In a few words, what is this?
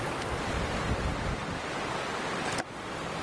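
wind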